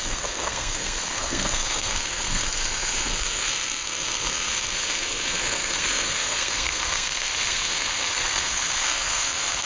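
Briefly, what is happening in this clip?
Onions and brown sugar frying in oil in a sauté pan.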